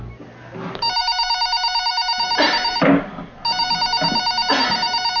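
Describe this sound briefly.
Smartphone ringing with a trilling, old-style telephone-bell ringtone.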